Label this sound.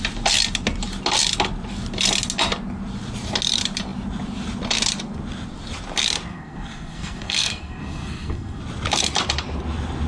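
ratchet wrench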